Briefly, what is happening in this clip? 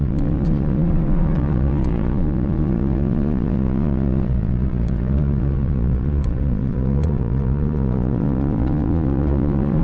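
Volkswagen Golf 7 GTI TCR's turbocharged four-cylinder engine pulling hard on track, its pitch climbing and dropping again several times through gear changes and lifts, over a steady low rumble of road and wind noise.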